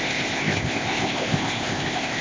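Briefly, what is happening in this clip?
Water of a rocky stream running steadily, an even rushing that shifts in tone a few times.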